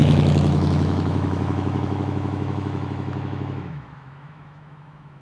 1967 Ford Mustang, Turning Corner, Medium Speed (Neumann 190i, Sound Devices 722)
AR, USA